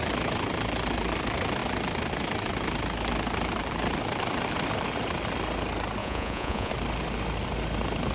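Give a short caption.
MD Helicopters MD 530F light turbine helicopter hovering: steady rotor and turbine noise.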